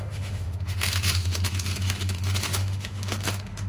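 A thin plastic sheet crinkling as it is handled and wrapped over the end of a motorcycle fork's chrome inner tube, used as a protective sleeve so the new oil seal can slide on without catching on the sharp edges. The crinkling is light at first and turns into a dense run of crackles from about a second in.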